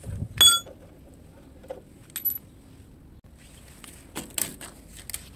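Two sharp metal clinks with a ringing tone, about a second apart, as steel tools and bolts knock together during removal of the rear shock absorbers. A lighter clink follows, then a few soft knocks and scrapes.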